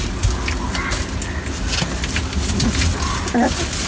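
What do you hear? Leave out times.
Young puppies giving a few short whimpers and squeaks while play-wrestling, with a couple of soft knocks.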